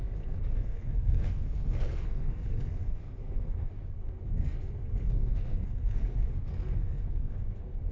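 Inside a MAN DL 09 double-decker city bus driving along: a steady low rumble of engine and road, with a few faint clatters from the bodywork.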